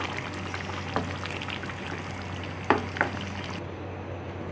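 Wooden spoon stirring chicken and vegetables in a simmering tomato sauce in a pan, with a steady sizzle and a few sharp knocks of the spoon against the pan. The sound drops quieter near the end.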